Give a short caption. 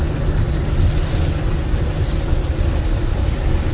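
Steady low rumble inside the cab of a 2022 Nissan Frontier, its 3.8-litre V6 and tyres working slowly along an off-road trail.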